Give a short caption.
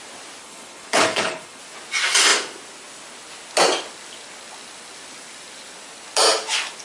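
Metal cookware and utensils clattering at the stove: four sharp knocks, some doubled, each dying away quickly.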